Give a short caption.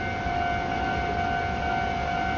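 A steady high-pitched whine holding one pitch, over a low rumble.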